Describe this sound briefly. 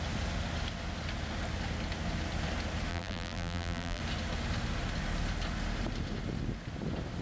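Diesel engines of two Komatsu wheel loaders, a WA470 and a WA480, running steadily while the loaders raise their lift arms and buckets to full dump height.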